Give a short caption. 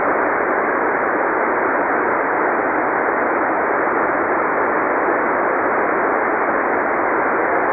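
A shortwave receiver on the 40 m amateur band gives a steady hiss of band noise in single-sideband audio, with no station readable. The station called back has faded out into the noise.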